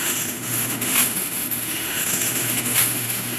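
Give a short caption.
Toy slot cars running around a small plastic oval track: a steady high electric-motor whine that swells and fades as the cars circle.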